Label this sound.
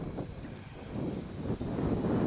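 wind noise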